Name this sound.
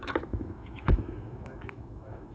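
clicks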